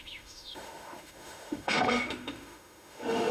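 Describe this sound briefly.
Steel clanks and clinks of an ARGO wheel axle shaft and press parts being handled and set in a homemade hydraulic press for straightening a bent axle.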